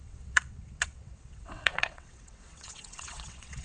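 A stone knocking on the shell of a grilled sea urchin: two sharp taps in the first second, then a short crunching crackle about two seconds in as the shell breaks, and fainter crackling as it is pulled apart.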